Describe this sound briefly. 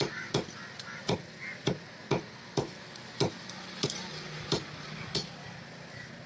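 Heavy cleaver chopping raw chicken on a wooden log block.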